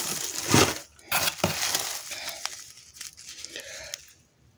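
Crinkle-cut paper shred filler and paper wrapping rustling and crinkling as hands rummage through a cardboard box, loudest in the first two seconds and dying away toward the end.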